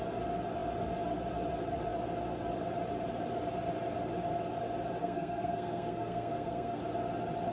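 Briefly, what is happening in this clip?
Steady machine drone of equipment running inside a food trailer, with a constant mid-pitched whine over a low rumble.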